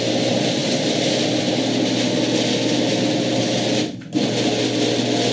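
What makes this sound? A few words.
garage door opener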